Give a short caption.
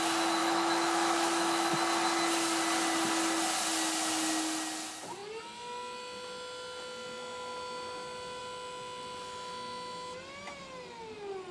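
Big Brute industrial vacuum cleaner running, a loud rush of air over a steady motor hum.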